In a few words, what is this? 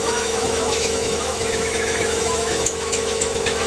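spray gun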